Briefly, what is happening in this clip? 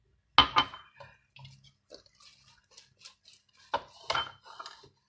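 A soapy mesh scrubber squeezed and rubbed between the hands, giving faint wet crackling squelches as coconut-oil liquid soap is worked into a lather.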